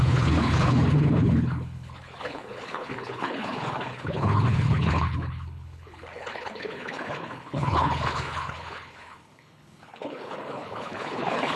ancient sewer pipes - valetta, malta - ancient sewer pipes
i recorded from inside a hole along the side of huge pipe, reportedly ancient sewer pipes...
this was during my usual walk from where i was living a few streets away in valetta...
nov. 2002
Valletta, Malta